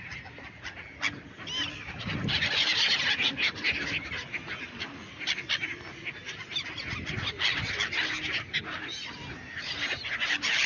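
A flock of black-headed gulls calling, with many overlapping calls as the birds scramble for food on the water. The calling swells about two and a half seconds in and again near the end.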